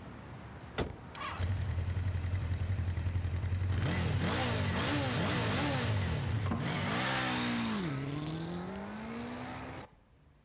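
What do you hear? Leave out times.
Steady outdoor background noise.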